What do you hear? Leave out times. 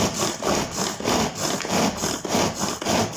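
Hand-pulled mini food chopper in use: its pull cord is yanked over and over, giving a fast, even run of ratcheting, whirring strokes as the blades chop chilies and shallots.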